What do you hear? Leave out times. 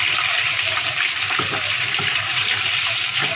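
Battered chicken wings deep-frying in hot oil in a small saucepan, a steady sizzle throughout. A few light knocks come as a wooden spatula stirs them against the pot.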